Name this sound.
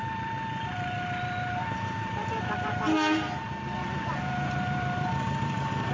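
crossing alarm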